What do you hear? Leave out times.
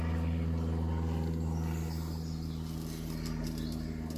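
Steady low engine-like hum.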